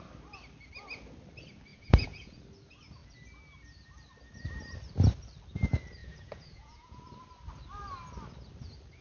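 Birds chirping and calling faintly in short gliding notes, with a wavering trill late on. A few sharp knocks cut in, the loudest about two seconds in.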